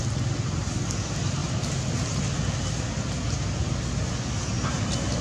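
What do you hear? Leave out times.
Steady low background rumble, with a few faint ticks.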